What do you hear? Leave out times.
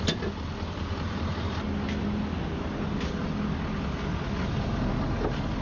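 GMC pickup's engine idling, with several sharp metal clanks as the plow mount lever and hardware are worked.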